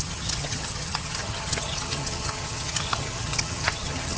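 Light wind rumbling on the camera microphone, with scattered faint ticks and a faint steady hum for a couple of seconds in the middle.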